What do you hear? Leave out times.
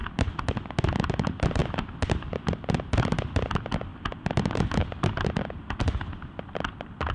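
Fireworks display.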